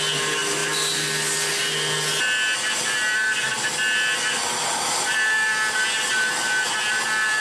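CNC milling of a metal mold core with a bullnose (corner-radius) end mill: a steady cutting whine of several held tones. About two seconds in, the tones jump from a low hum to a higher whine.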